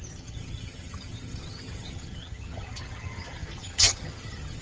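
A steady low outdoor rumble with faint bird chirps, and about four seconds in a single short, sharp crackle as a plastic bottle trap is worked open in the hands.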